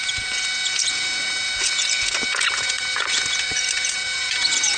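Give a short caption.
Plastic parts bags crinkling and rustling, with small clicks of carbon-fibre parts and nylon standoffs being handled and a bag cut open with scissors.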